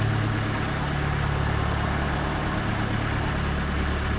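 Narrowboat's diesel engine running steadily while cruising, a low even hum that does not change.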